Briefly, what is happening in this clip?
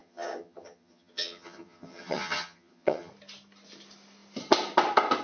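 Irregular metallic clinking and clattering of tools and parts being handled by hand at a drill press.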